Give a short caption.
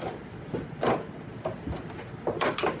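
Cardboard toy box being opened by hand: irregular clicks, scrapes and rustles of the packaging being worked.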